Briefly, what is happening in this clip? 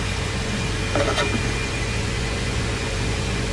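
Steady low electrical hum with faint hiss.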